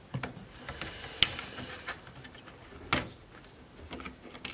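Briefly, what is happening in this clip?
Irregular small clicks, taps and scrapes of a laptop's plastic case, connectors and circuit boards being handled as it is taken apart.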